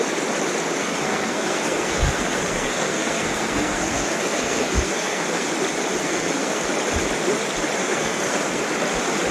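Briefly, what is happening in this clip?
Small moorland stream rushing over a rocky cascade: a steady, even rush of water, with a few faint low bumps now and then.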